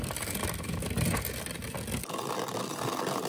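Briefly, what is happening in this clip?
Manual meat grinder crushing dry spaghetti.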